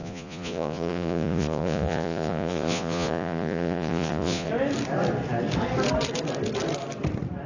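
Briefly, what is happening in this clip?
Rapid, irregular clicking of a Moyu Aolong V2 3x3 speedcube being turned at speed during a solve, over a murmur of voices.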